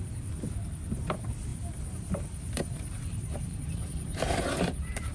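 Light taps and scuffs of a baby monkey's hands and feet moving on a plastic tabletop, a few separate knocks spread out, then a brief rustle about four seconds in, over a steady low rumble.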